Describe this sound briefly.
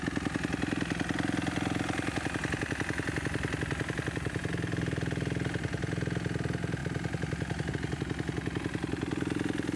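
2015 Kawasaki KX250F's four-stroke single-cylinder engine running at a held, raised speed.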